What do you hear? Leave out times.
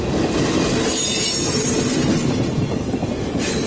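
Cuyahoga Valley Scenic Railroad passenger train cars rolling past a grade crossing, steel wheels running over the rails in a steady, loud rumble.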